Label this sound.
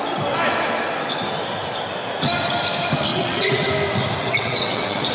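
basketball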